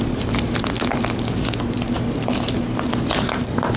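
MRE entree pouch crinkling as chicken burrito bowl rice is squeezed out of it onto a plastic tray, with scattered short clicks and rustles.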